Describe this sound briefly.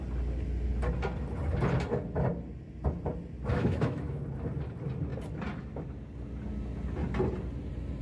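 Hitachi Zaxis 200LC excavator's diesel engine running and rising and falling with the hydraulic work. Several sharp clanks and bangs come from the steel bucket handling broken concrete and asphalt slabs.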